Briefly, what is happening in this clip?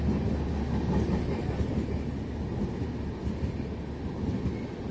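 Passenger coaches of an express train running through a station at speed without stopping: a steady rumble with rhythmic clickety-clack of wheels over the rails.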